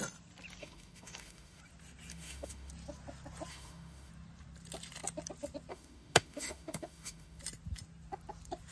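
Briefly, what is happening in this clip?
Chickens clucking, with sharp irregular knocks.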